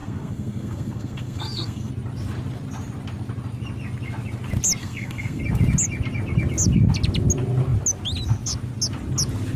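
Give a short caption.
Orange-headed thrush singing: quick runs of short, sharp high notes alternating with stretches of fast rattling trills.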